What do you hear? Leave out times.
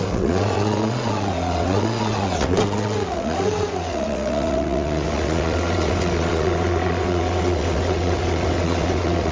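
Rallycross race car engine under hard acceleration.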